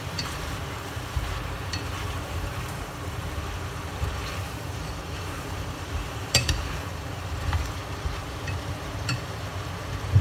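Chayote shoots and shrimp sizzling as they are stir-fried on high heat in a stainless steel pot, with wooden chopsticks clicking against the pot now and then; the sharpest click comes about two-thirds of the way through.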